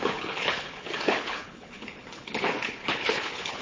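A paper bag of sugar crinkling as sugar is poured from it into a small metal measuring cup, in two bouts of rustling with small clicks.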